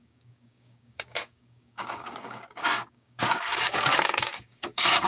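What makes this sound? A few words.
plastic packaging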